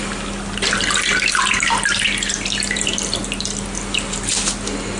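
Water splashing and trickling back into a bowl as a stainless steel mesh strainer of chicken wings is lifted out to drain, starting about a second in and thinning to drips, with one sharp tick near the end.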